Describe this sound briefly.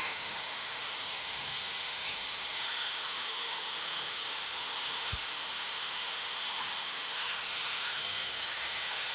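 Ultratex electric drill boring a hole into a plastered wall, its motor running with a steady high whine.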